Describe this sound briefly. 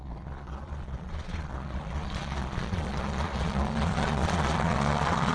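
LMS Stanier Black Five 4-6-0 steam locomotive 44932 hauling a train of coaches, approaching and growing steadily louder.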